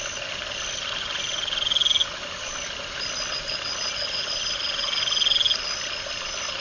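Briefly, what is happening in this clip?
Night animal calls.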